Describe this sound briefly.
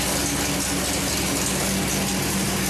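383 cubic-inch small-block Chevy stroker V8 on an engine dyno, with a Holley 850 four-barrel carburetor and hydraulic roller cam, running steadily at a constant speed with no revving.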